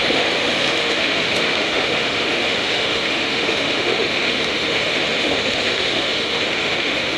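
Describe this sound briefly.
Mountain bike tyres rolling over a gravel dirt road amid a pack of riders: a steady gritty hiss with scattered small ticks.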